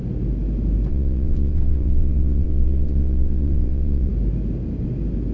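Steady low rumble of a jet airliner's cabin noise in flight on descent, growing a little louder about half a second in.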